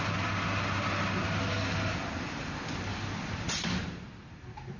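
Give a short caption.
A 5-gallon barrel water filling machine running.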